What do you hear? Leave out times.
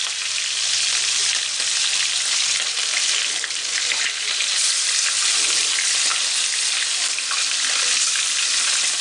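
Pieces of hilsa fish frying in hot oil in a wok: a steady, loud crackling sizzle full of small spits and pops, with more pieces being added along the way.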